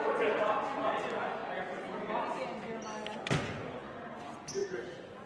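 Indistinct voices in a gymnasium, with a basketball striking the hardwood floor sharply a little under three and a half seconds in and again near the end.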